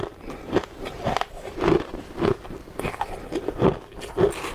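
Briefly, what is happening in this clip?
Close-up crunching and chewing of frozen shaved ice, a dense run of irregular crisp crackles, with a metal spoon scraping and scooping the frozen flakes in a plastic tray.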